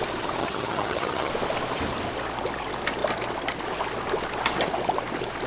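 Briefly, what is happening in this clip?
Chicken deep-frying in hot oil: a steady sizzle with fine crackling throughout.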